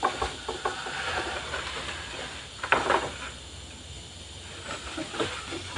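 Bamboo poles knocking and clattering against each other as they are laid onto a bamboo hut's roof frame: a few knocks near the start, a louder cluster about three seconds in, and two more near the end.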